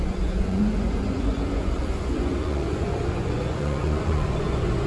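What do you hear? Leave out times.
Ride inside a 2013 Eldorado National Axess transit bus: a steady engine and road rumble.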